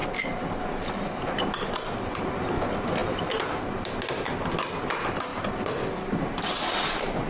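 Sharp plastic clicks and knocks as the drain-filter hatch cover on a washing machine's front panel is handled, fitted and pressed into place, with a short scraping rustle near the end.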